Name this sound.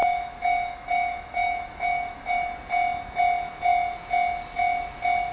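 level crossing bell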